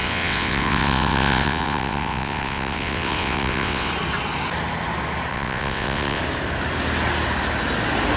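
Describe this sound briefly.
Motor vehicle traffic: engines running with a steady low hum and rushing road noise, swelling louder several times as vehicles pass.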